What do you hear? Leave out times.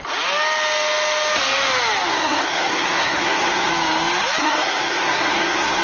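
Husqvarna 240i battery chainsaw cutting through a log under heavy load.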